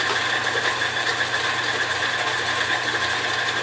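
Electric stand mixer running steadily, its motor giving a constant hum as it beats cookie dough.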